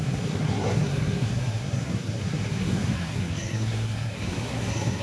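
Street traffic on a wet road: motorcycle and car engines passing, a steady low rumble.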